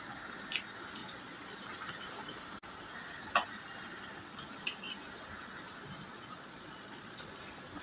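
Besan-batter-coated pav deep-frying in hot oil in a kadhai: a steady high sizzle, with a few light clicks of a steel ladle against the pan.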